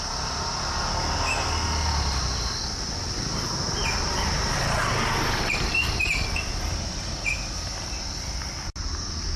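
Steady high-pitched drone of insects in hillside forest, with a few short bird chirps scattered through the middle; the sound cuts out for an instant about nine seconds in.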